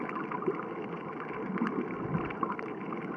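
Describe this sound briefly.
Muffled underwater ambience picked up by a submerged camera: a steady watery rush with scattered faint crackles and small swells.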